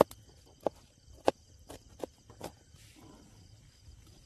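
Kitchen knife chopping on a cutting board: six sharp knocks about half a second apart, then a pause of about two seconds near the end.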